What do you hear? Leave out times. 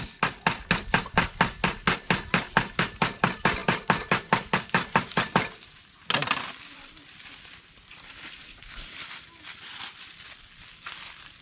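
Black pepper being crushed by hand.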